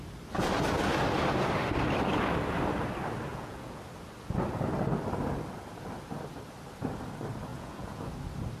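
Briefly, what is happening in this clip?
Thunderstorm: rain hissing steadily under low rolling rumbles.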